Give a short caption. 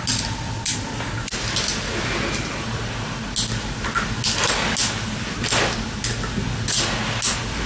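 Fluted pastry wheel cutting a thin sheet of rolled dough on a hard countertop: irregular light clicks and taps as the metal wheel meets the counter, over a faint steady low hum.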